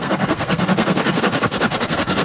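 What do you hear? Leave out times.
Hand saw rasping through small wooden blocks in quick back-and-forth strokes, in several bouts broken by short pauses.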